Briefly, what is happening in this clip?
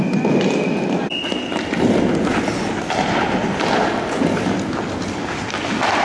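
Ice hockey play on a rink: skate blades scraping the ice and sticks and puck clacking.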